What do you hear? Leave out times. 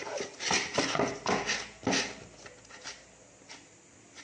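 Hand kneading soft wheat-flour dough in a plastic bowl: irregular squishes and slaps of the dough.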